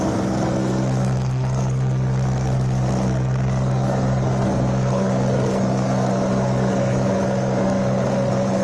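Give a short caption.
Cirrus SR22's six-cylinder piston engine and propeller at full takeoff power, heard from inside the cabin: a loud, steady drone with a stack of even tones.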